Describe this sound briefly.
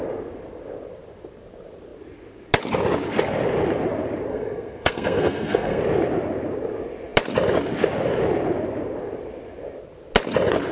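Sig Sauer 516 Patrol gas-piston AR-15 rifle firing steel-case Tula .223 55-grain ammunition.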